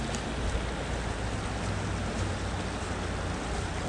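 Fast-flowing creek water rushing steadily, with one sharp click just after the start.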